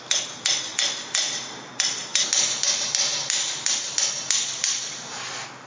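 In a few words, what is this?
hammer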